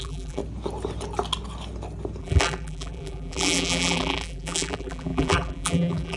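Eating breaded fried chicken nuggets: biting and chewing with irregular crisp crunches, a few of them sharp and loud.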